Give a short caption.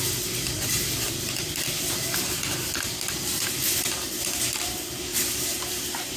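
Scattered light clicks and taps from handling the opened plastic drill housing and a screwdriver, over a steady low hum.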